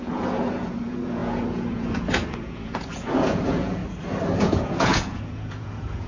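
A galley cabinet drawer being slid open and shut, with several sharp clicks and knocks; the loudest knock comes about five seconds in.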